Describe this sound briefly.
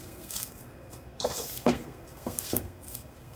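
A hand mixing sliced onions and chopped dill leaves into dry gram flour and rice flour in a steel bowl: soft rustling and squishing, with several short, irregular knocks and crunches.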